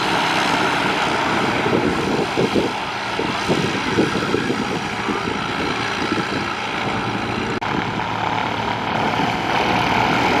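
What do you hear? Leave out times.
Light single-engine propeller planes' piston engines running, heard across several cut-together clips.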